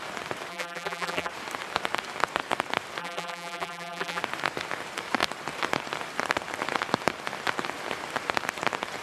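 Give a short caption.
Heavy rain falling steadily, a dense hiss crowded with sharp individual drop hits.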